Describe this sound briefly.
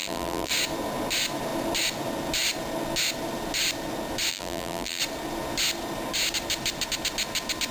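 Modified spark plug sparking continuously off a homemade 555-timer ignition circuit, a steady noise of rapid sparks.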